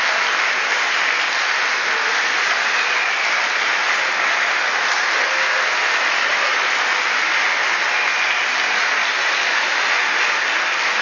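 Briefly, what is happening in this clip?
Concert audience applauding, a dense, steady clapping that holds at the same strength throughout.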